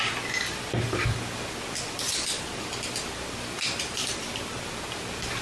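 A few faint clicks and light knocks of small hand tools and the metal welder case being handled on a table, the clearest knock about a second in.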